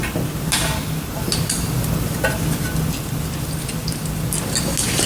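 Scattered sharp metallic clicks and taps of pliers working the knockouts out of a sheet-metal electrical meter base, at irregular intervals over a faint steady low hum.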